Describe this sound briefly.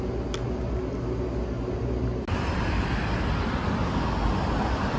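A steady room hum with faint held tones.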